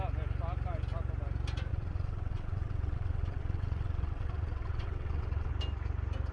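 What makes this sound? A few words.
engine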